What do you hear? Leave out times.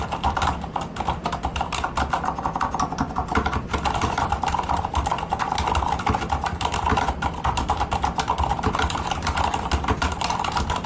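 Fast, continuous typing on a Durgod Fusion mechanical keyboard with Cherry MX Silent Red switches and double-shot keycaps: a dense run of keystrokes.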